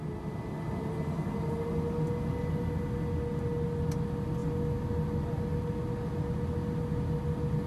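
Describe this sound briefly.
Airbus A320 jet engines and airflow heard from the passenger cabin over the wing while taxiing.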